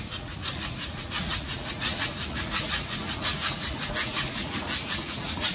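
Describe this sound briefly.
Steam locomotive running fast under power.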